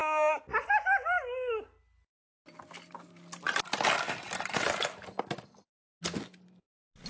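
A Siberian husky makes a wavering, pitched howl-like "talking" call in the first two seconds. It is followed by a few seconds of rustling and clattering as toys and items are tossed into a suitcase, then two short rasping bursts near the end as the suitcase is zipped.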